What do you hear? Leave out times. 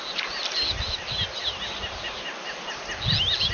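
Dusk ambience on an open savanna wetland: a steady high-pitched drone of insects.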